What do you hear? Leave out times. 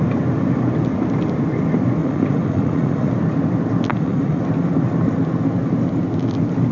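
Steady low road noise of a car driving along a country road, with a handful of short, sharp clicks or knocks scattered through it.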